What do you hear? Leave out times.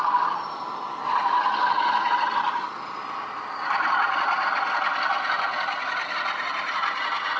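Bachmann Class 47 model locomotive's factory-fitted DCC sound decoder playing Class 47 diesel engine sound through its small onboard speaker, thin with almost no bass, along with the rattle of the model running on the track.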